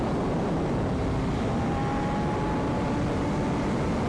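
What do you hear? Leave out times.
Wind rushing over the microphone of a riding motorcycle, with a BMW S1000RR's inline-four engine running at a steady cruise underneath; the engine note holds nearly constant, with no revving or gear changes.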